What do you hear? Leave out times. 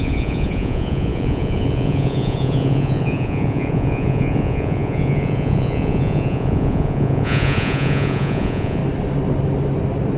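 Trenitalia Blues hybrid regional trains at a station platform: heavy wheel rumble and clicking over rail joints as a train passes close, with brief wheel squeal. Later comes a high whine that falls in pitch over a steady low hum as a train moves slowly.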